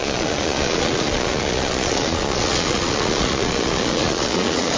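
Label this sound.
waves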